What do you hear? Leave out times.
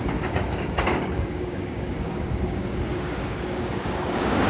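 Ocean surf washing up onto a sandy beach.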